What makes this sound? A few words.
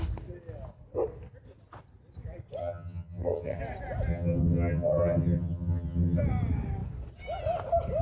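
dog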